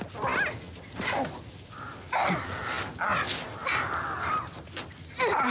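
Young girls shrieking and squealing in rough play: a string of short, high, wavering cries, the loudest near the end.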